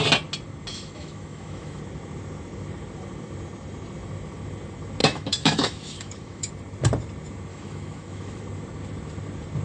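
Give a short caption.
An aluminium wok shifted and tilted on the stovetop to swirl hot oil around it.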